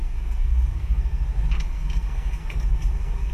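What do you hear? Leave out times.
Boat engine running steadily at trolling speed, a low rumble.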